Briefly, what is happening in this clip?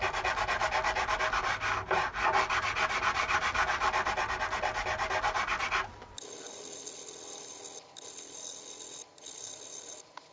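A StewMac Z-File crowning file scraping over guitar frets in rapid back-and-forth strokes, rounding the tops of the levelled frets.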